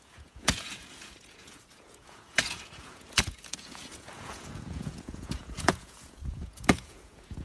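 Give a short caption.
Sharp cracks of wood breaking, five or so at irregular intervals, as sticks are snapped, with a soft crunching of steps in snow between them.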